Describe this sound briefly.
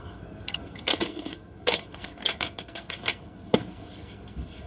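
Water running into a container as it fills.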